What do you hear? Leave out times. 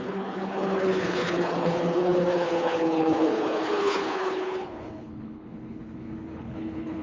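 Historic racing cars going past at speed, engines revving up through the gears and falling away as they pass, one after another.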